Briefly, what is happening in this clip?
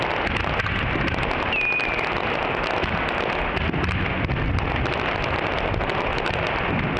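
Fireworks going off in a loud, continuous dense crackle of pops and bangs.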